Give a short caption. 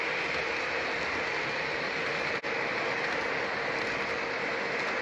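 O gauge model freight train with double-stack container well cars rolling past close by: a steady mechanical whir and clatter of wheels on the rails.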